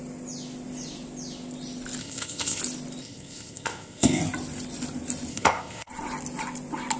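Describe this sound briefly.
A metal spoon stirring wet besan batter in a bowl: soft scraping and mixing, with several sharp knocks of the spoon against the bowl.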